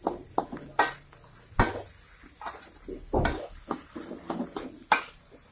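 Metal spatula knocking and scraping against a wok while stir-frying fried rice, in irregular clanks, the loudest about one and a half and three and a half seconds in.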